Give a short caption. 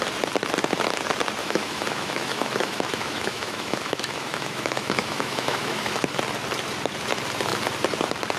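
Steady rain falling on floodwater and wet stone, a dense, even spray of small drop impacts.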